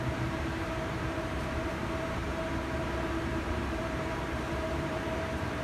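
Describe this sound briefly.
Large standing electric fan running steadily: an even rush of air with a constant hum.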